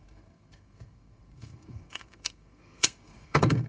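Light plastic clicks and taps of an alcohol marker being handled, ending in one sharp click just after three seconds in as the marker is capped and set down on the desk.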